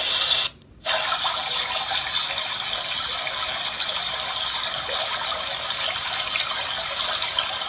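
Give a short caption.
Wavhello Soundbub baby sound machine playing one of its water-sound presets through its small built-in speaker: a steady rushing hiss like running water.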